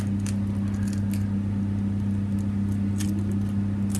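A steady low electrical hum, with a few faint small clicks and crackles of a quail eggshell being cracked open and picked apart by fingers.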